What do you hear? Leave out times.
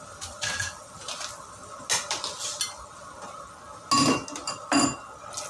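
Metal slotted frying spoon clinking against the aluminium frying pot and the plate while fried pakoras are lifted out: a handful of light clinks.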